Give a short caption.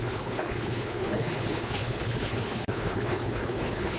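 Steady machine noise, a low hum with hiss, with a few sharp knocks scattered through it.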